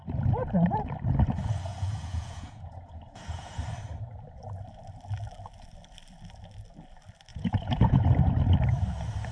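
Scuba regulator breathing underwater: exhaled bubbles gurgling and rumbling, broken by two short hissing inhalations about two and three and a half seconds in, with a louder bubbling exhalation near the end.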